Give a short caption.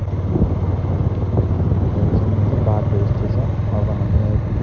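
Motorcycle engine running at road speed, heard from on board, with wind buffeting the microphone.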